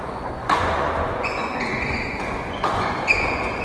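Badminton rackets striking a shuttlecock, about a second in and twice near the end, with sports shoes squeaking on the wooden court floor in between, in a large echoing hall.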